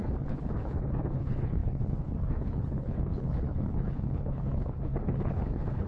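Strong wind roaring over the microphone, with the steady low hum of a Suzuki V-Strom 650's V-twin engine running at constant speed underneath.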